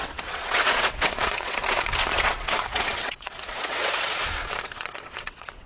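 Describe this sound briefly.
Crinkling and rustling of a stuffing-mix bag being opened and handled, with dry stuffing crumbs poured into a glass bowl. It comes in one long stretch.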